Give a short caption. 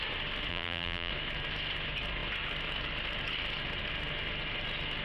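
Refrigerator and washing-machine shredder line running with a loud, steady mechanical din, as shredded metal scrap pours off the discharge conveyor onto a pile.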